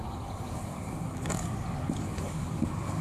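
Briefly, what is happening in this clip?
Door handle and latch of a 1972 Rover P5B clicking as the driver's door is opened.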